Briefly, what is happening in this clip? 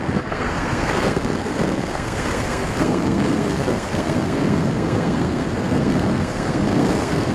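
Quanum Observer electric RC plane in flight, picked up by its onboard camera: a steady rush of wind and propeller noise.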